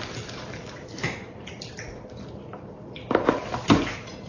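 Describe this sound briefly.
Metal serving tongs and cutlery clinking and scraping against plates during a meal.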